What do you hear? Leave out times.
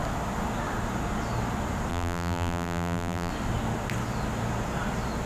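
Steady low hum of a Taiwan Railway EMU3000 electric multiple unit standing at the platform.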